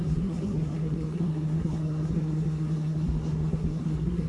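Steady cabin drone inside an Airbus A320-214, its CFM56 engines and air conditioning giving a low, even hum with no rise in power. A single short click near the end.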